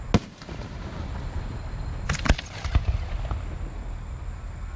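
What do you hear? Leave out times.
Aerial fireworks booming at a display: about a dozen sharp bangs at uneven intervals, sometimes two close together, each trailing off in an echoing rumble.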